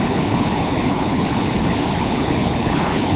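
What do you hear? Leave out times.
Steady rush of whitewater pouring over a rocky creek cascade.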